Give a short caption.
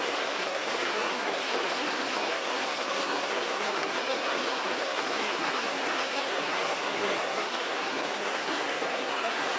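Spring creek water rushing over rocks in a whitewater riffle, loud and steady.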